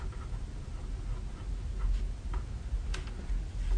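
Pen writing on cardstock: faint scratching of the pen tip across the card, with a few light ticks.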